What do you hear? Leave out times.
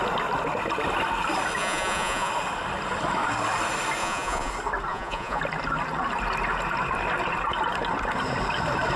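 Underwater sound of scuba divers breathing through regulators: a steady crackle of exhaled bubbles gurgling.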